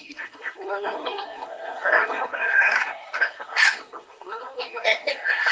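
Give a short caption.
Bantam chickens (Cochin and frizzle) in a flock.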